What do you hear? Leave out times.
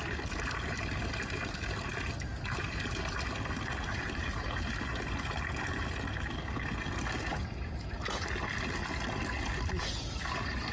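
Water running from a park drinking-fountain tap, trickling and splashing onto the drain grate as a man scoops it over himself with his hands. A few dull bumps come through.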